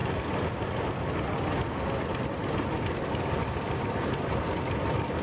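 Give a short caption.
Several vintage farm tractor engines running at low speed as the tractors drive slowly past one after another.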